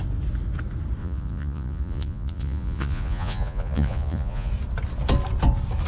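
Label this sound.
impact gun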